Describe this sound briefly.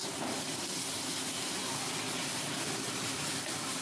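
Minced meat sizzling steadily in a hot wok as it is stir-fried, with a steel spatula scraping and clinking against the wok a few times.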